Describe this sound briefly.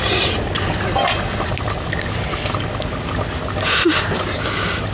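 A person sipping hot fish curry from a steel ladle: two short slurps.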